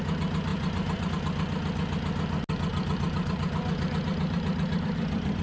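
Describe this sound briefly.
Fishing boat's engine idling steadily, with a fast, even pulse.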